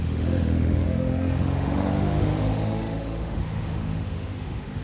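Road traffic at a roundabout: cars and a van driving past close by, their engines loudest at the start and slowly fading as they pull away.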